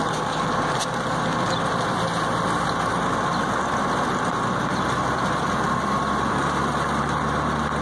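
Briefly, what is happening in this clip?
Road noise from a car being flat-towed on a tow bar behind a pickup truck: tyre and wind rush over the low running of the pickup's four-cylinder engine.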